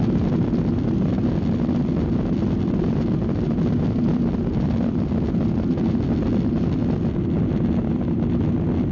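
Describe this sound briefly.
Cabin noise of a Boeing 737 on its takeoff roll: the jet engines and the runway make a loud, steady rumble.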